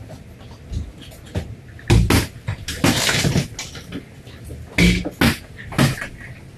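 Several sharp knocks and thuds at irregular spacing: two close together, then three more, with a brief rustling scrape between them.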